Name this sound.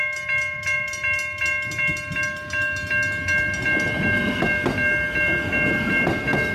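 crossing bell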